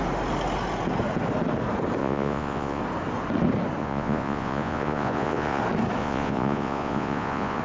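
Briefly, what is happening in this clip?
Fireworks display: a continual run of bangs and crackles from bursting aerial shells, over a constant background noise.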